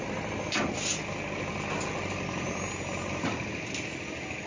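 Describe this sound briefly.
Steel reinforcing rods (rebar) clanking against each other and the formwork now and then as they are handled and laid out for a roof slab.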